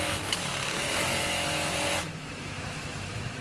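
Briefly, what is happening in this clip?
Leather-working bench machine running: a steady low motor hum under a louder whirring hiss with a steady mid-pitched tone.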